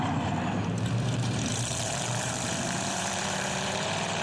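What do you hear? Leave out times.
Lifted mud truck's diesel engine revving hard as the truck drives through deep mud.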